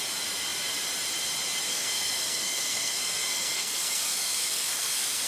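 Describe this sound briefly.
F-15E Strike Eagle jet engine whine on the ramp.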